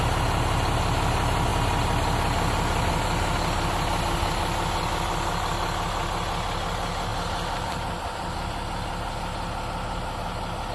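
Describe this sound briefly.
Cummins ISM 10.8-litre inline-six diesel in a dump truck idling steadily.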